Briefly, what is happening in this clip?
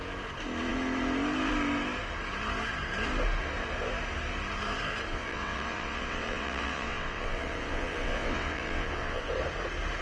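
KTM 350 EXC-F dirt bike's single-cylinder four-stroke engine running under way on a dirt trail, the revs rising and falling as the throttle is worked.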